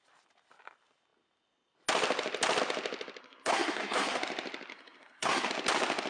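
Six semi-automatic pistol shots fired as three double taps, each pair about half a second apart and the pairs about a second and a half apart, each shot trailing off in a long echo. The sound cuts off suddenly near the end.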